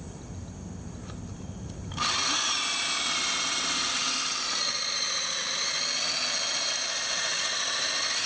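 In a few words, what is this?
drill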